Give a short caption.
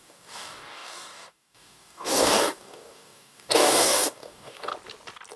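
Close-miked eating of jjajang (black-bean sauce) instant noodles: a series of loud, long slurps as strands are sucked in, about five in all.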